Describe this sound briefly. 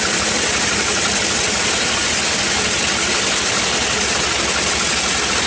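Sawmill band saw and its drive running loudly while a wooden slab is fed through and cut, a dense steady machine noise.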